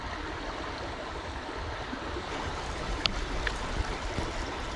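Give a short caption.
Steady rush of flowing river water.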